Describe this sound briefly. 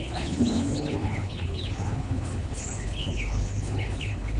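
Small birds chirping and calling, many short quick downward-sweeping chirps over faint background noise.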